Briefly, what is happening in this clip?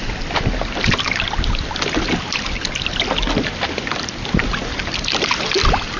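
Small waves lapping and slapping irregularly against a plastic sit-on-top kayak's hull, with a low wind rumble on the microphone.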